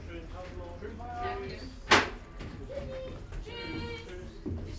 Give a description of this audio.
Berlin, Plänterwald, river Spree, crossing the river on a public transport ferry boat. (Sony PCM D50, DPA4060)